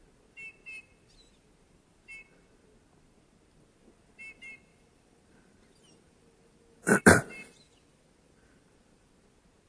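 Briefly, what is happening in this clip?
Eurasian bullfinch calls.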